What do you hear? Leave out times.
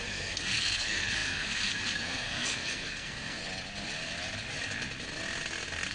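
Many off-road dirt bike engines running together and revving unevenly as a crowded pack of enduro bikes crawls through mud.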